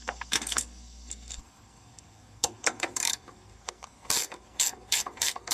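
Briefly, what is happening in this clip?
Hand ratchet clicking in repeated strokes as it turns a nut on a front strut's upper mount.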